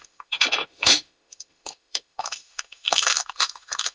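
Scissors cutting and a plastic deli cup and its plastic wrapping being handled: scattered crinkles and clicks, with one sharp snap about a second in and a burst of rustling near the end.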